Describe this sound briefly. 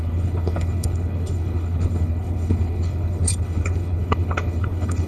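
A steady low motor hum with scattered light metallic clicks.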